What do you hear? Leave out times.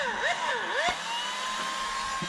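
Cordless drill/driver running in several bursts while driving a screw through a hole drilled in a dive mask.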